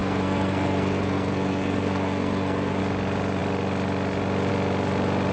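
Bolens push mower's Briggs & Stratton engine running steadily at a constant speed with its freshly cleaned air filter, which the owner says runs better with no black smoke. The engine cuts off near the end.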